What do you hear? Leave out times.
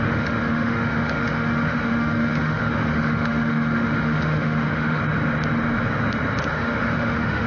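Cessna 152's four-cylinder Lycoming O-235 engine and propeller droning steadily in flight, heard inside the cabin.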